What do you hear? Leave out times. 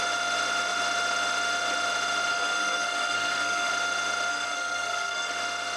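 Milling machine spindle turning a 6 mm carbide end mill at 1000 rpm, side-cutting a steel bar: a steady whine of even tones over cutting noise. The vibration in the cut is put down by the machinist to the work sticking too far out of the vise.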